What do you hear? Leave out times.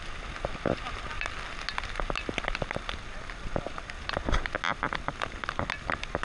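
Steady rain, with frequent irregular sharp taps of raindrops striking the camera close to the microphone.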